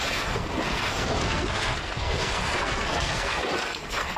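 Water swishing and splashing as a person wades through floodwater, pushing a plastic jerrycan float that leaves a wake, with wind buffeting the microphone.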